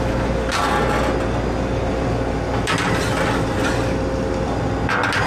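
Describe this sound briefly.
Metal sheet trays and oven doors clanking and clattering in short scattered bursts as trays of burger buns are handled at a commercial oven and proofing cabinet, over a steady machine hum with a constant tone.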